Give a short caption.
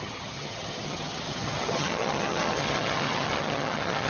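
Surf on a sandy beach: small waves breaking and washing up the shore.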